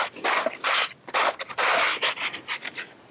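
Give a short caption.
Repeated rubbing strokes on the cut end-grain top of a wooden log stump, a cloth worked back and forth over the wood in quick uneven passes.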